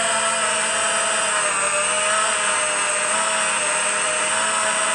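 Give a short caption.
FPV quadcopter's brushless motors and propellers whining, recorded on board.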